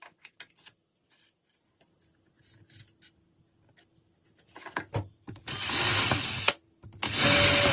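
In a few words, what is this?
cordless drill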